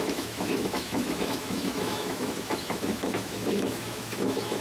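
Hand screwdriver driving a screw through a small plastic bullet holder into the shower track, with faint, irregular small scrapes and clicks as the screw turns.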